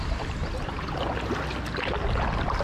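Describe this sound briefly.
Kayak paddle strokes on calm canal water: the blades dip and splash at uneven intervals, with drips running off between strokes.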